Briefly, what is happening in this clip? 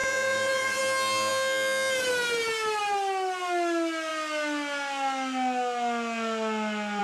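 Electromechanical civil-defense siren sounding an alert.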